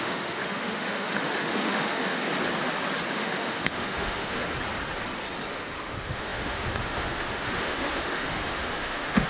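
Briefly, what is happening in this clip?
River rapids: whitewater rushing and churning steadily around a kayak, heard close at water level, with a few dull thumps now and then.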